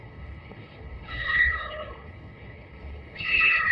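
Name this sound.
cat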